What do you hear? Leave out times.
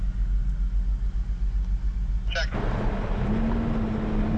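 Jeep engine running at low speed, its pitch wavering up and down with the throttle under a steady hiss, heard from inside the cab.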